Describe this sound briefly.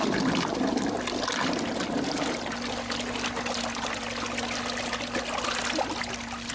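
Phantom Bantam 12-volt electric trolling motor running submerged in a barrel of water, its propeller churning and splashing the water, with a steady low motor hum.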